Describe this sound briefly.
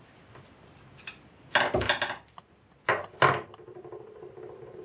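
Metal parts of a model traction engine handled on a wooden workbench.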